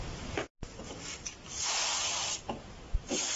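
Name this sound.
aerosol spray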